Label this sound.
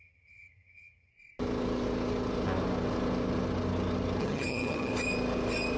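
cricket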